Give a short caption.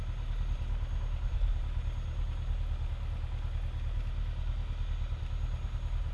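Single-engine light aircraft's piston engine and propeller running steadily at low power while taxiing, heard from inside the cabin as an even low drone.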